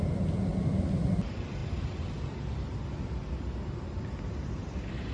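Steady low rumble of ambient background noise with no distinct events. It changes character and drops a little at a cut about one and a half seconds in.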